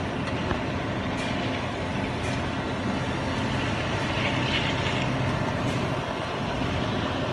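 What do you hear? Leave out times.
Heavy diesel machinery engine running steadily at idle, a constant low drone, with a few faint clicks and knocks.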